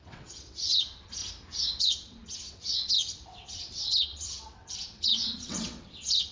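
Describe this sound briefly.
Sparrow nestlings calling from the nest: short, high chirps, each falling in pitch.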